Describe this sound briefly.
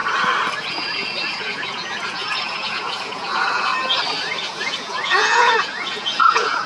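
Birds calling.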